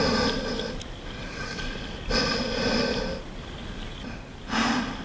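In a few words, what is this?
breathing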